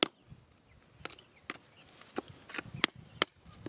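A hand tool digging into wet gravel and stones, making several sharp, irregular clicks and knocks as it strikes and pries at the rock.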